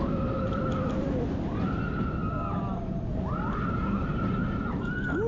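Roller coaster riders screaming in long held cries, one after another, with a lower, louder scream near the end, over the steady rush of wind and rumble of the moving coaster train.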